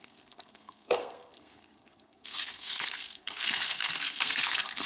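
Crushed ice being stirred by hand through blanched potato sticks in a plastic colander, chilling them to stop the cooking: a dense, continuous crunching and rattling of ice that starts abruptly about two and a half seconds in. A single sharp knock comes about a second in.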